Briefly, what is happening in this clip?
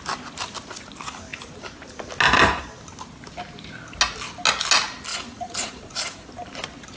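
Crisp crunching of raw vegetables being bitten, chewed and cut.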